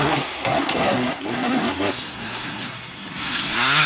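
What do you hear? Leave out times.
Enduro dirt bike engines.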